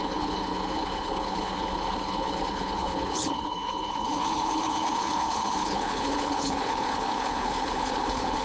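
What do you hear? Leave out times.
The small electric motor and plastic gears of a 1/14 Tamiya Scania three-speed constant-mesh gearbox run on the bench, giving a steady whine with a few clicks.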